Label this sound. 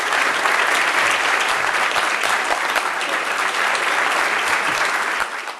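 audience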